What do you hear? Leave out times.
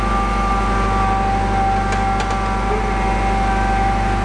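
Boart Longyear DB520 drill rig running steadily: a low engine drone with a steady high whine from its hydraulics on top.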